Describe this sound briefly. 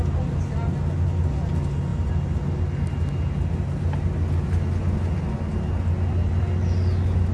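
Volvo multi-axle coach's engine running steadily at cruising speed, heard inside the driver's cab as a loud low drone.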